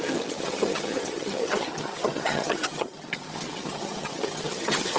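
Busy market-stall background noise with a series of sharp, irregular knocks and clacks, like utensils and work at the stall.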